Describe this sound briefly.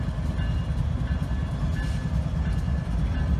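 Diesel locomotives' engines running, a steady low rumble throughout.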